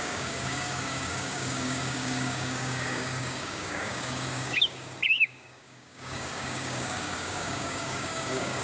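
Steady machine hum with several fixed pitches, like a motor or fan running. About four and a half seconds in come two short, high chirps that bend in pitch, and then the sound drops out for about a second before the hum returns.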